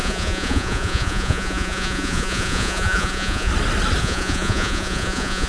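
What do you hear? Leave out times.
Wind buffeting the microphone with a steady, fluctuating low rumble over a constant wash of sea and beach noise.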